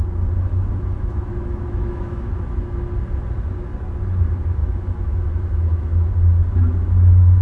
Maribor, Slovenia - one square meter: electrical box
atop the concrete wall sits one ruined electrical box, with various holes in the side in which a small microphone can be placed. all recordings on this spot were made within a few square meters' radius.